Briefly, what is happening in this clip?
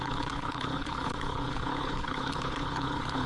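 Motorcycle engine running steadily while riding along a wet road in the rain, with wind rushing over the camera's microphone.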